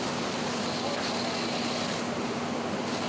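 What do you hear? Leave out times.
Steady rushing hiss of a fire hose stream on a burning car.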